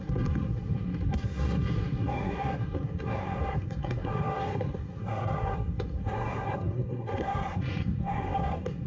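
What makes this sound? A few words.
car alarm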